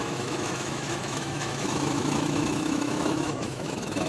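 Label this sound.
motorcycle engine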